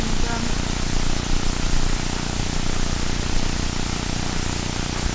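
Wind rushing over the microphone of a camera on a moving bicycle: a loud, steady roar of noise with low buffeting.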